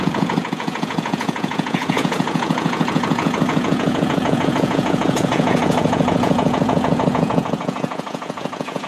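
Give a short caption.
Vintage small stationary gas engine running steadily, with an even, rapid beat.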